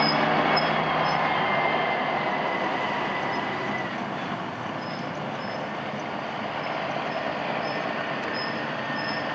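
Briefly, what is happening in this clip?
Tractor engine and trailed potato harvester machinery running steadily.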